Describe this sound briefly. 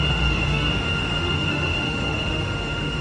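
Dubai Metro Kinki Sharyo train pulling into the platform and slowing: a low rumble with a steady high whine that fades as it comes to a stop.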